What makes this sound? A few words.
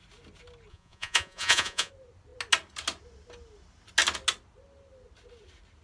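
cassette deck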